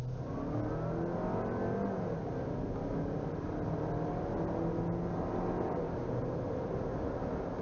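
2018 Geely SUV's engine under full-throttle acceleration in normal drive mode, heard from inside the cabin. The engine note climbs in pitch and drops back as the automatic gearbox shifts up, several times.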